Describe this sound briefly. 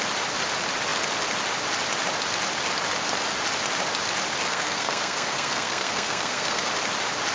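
Heavy rain falling steadily, an even hiss of rain on surfaces with no change or break.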